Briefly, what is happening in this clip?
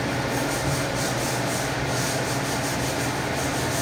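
Steady machine hum and hiss throughout, with a few soft knocks and scrapes from a butcher's knife cutting along the ribs of a pig carcass.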